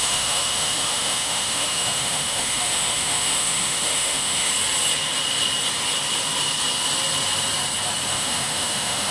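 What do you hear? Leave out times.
Sawmill band saw running and ripping a wattle log lengthwise: a loud, steady mechanical noise with a high-pitched whine.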